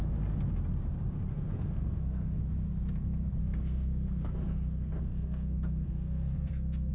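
Nissan Silvia S13's four-cylinder engine running steadily at low revs, heard from inside the cabin as the car rolls slowly, with a few faint clicks over the drone.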